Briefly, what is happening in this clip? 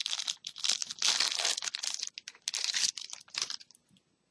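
A disposable syringe's sealed wrapper being pulled open by hand.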